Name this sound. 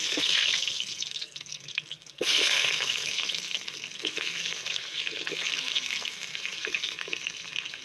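frying onions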